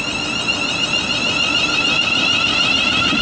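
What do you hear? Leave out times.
Approaching train, getting steadily louder, with a high wavering whine over the rumble of the wheels on the track.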